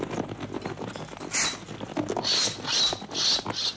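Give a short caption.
Many hooves and marching feet moving over the ground in an irregular, dense patter of knocks and scuffs.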